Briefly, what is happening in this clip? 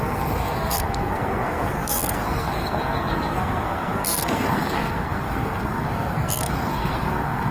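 Spinning reel's drag giving line in about half a dozen short, high-pitched buzzes as a hooked fish pulls against the light rod, over a steady low noise.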